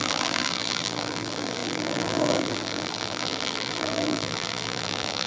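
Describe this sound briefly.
HighTex MLK500-2516ECO automatic pattern sewing machine stitching heavy Kevlar webbing.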